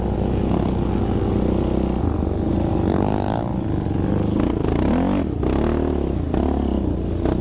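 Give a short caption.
Yamaha Raptor 700R sport quad's single-cylinder four-stroke engine running under way, its pitch rising and falling as the throttle is worked, with rattles and knocks from the quad jolting over ruts.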